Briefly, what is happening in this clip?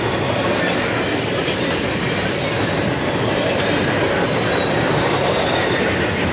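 Double-stacked container well cars of a CSX intermodal freight train rolling past: a steady rumble and clatter of steel wheels on the rails, with a few sharp clicks along the way.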